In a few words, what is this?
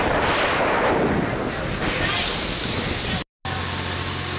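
machinery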